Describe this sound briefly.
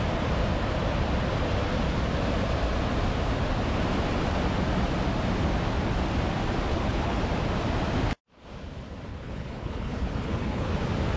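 Loud, steady roar of rushing water.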